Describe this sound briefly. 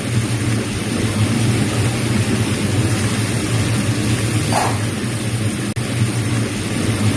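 Kitchen cooking sounds.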